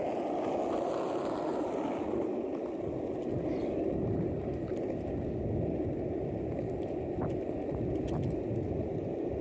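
Mountain board's wheels rolling over asphalt: a steady rumble, with a few light clicks in the second half as it runs over small bits on the road.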